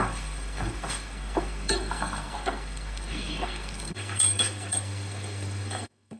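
Kitchen utensil sounds as hummus is spatula'd onto a ceramic plate: a sharp clink just at the start, then light scrapes and taps of a silicone spatula against the plate and a steel mixer jar, with another sharp clink about four seconds in. The sound drops away near the end.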